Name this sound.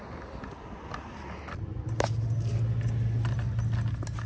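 car engine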